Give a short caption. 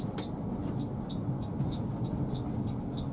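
Cabin sound of a Mercedes-Benz OH 2542 tri-axle coach on the move.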